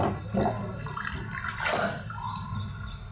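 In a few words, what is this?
bird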